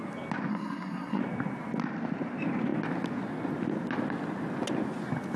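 Distant aerial fireworks going off: about six sharp cracks and bangs at irregular intervals, over a steady low background rumble.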